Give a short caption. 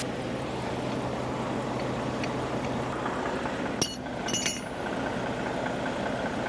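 Volvo semi truck idling steadily close by, a steady engine hum under a broad fan-like rush.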